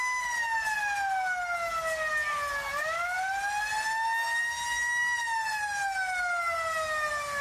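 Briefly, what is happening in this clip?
A siren holding a steady high tone.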